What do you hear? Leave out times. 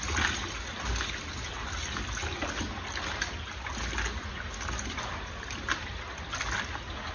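A tap runs steadily into a plastic basin of water while hands swish and scrub cut breadfruit chunks, making frequent small splashes and knocks.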